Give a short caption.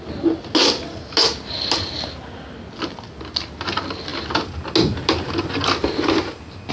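Irregular plastic clicks, taps and crinkles as protective tape is peeled off the paper tray of an HP DeskJet 1112 inkjet printer and its plastic parts are handled.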